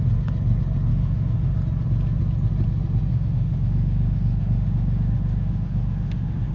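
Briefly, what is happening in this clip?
1958 AC Aceca's straight-six engine idling steadily, heard from behind and beside the car through its twin tailpipes.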